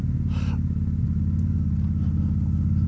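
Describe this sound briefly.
V-twin cruiser motorcycle engine running steadily at low speed while the bike rolls slowly along a paved lane.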